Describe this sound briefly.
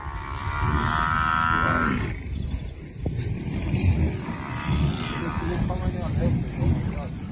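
Lions growling as a pride attacks a Cape buffalo, over a dense low rumble.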